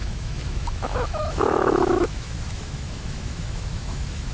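Young platypuses in the nesting chamber, heard through a microphone inside the burrow: a few short, faint squeaky calls and a louder rough, noisy sound about one and a half seconds in, over a low steady rumble.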